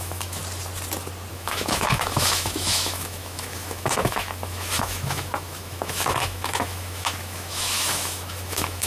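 A cat pouncing on and batting a rope toy on a foam play mat: scattered knocks and scuffles, loudest about two, four and six and a half seconds in, with brief rustling between, over a faint steady low hum.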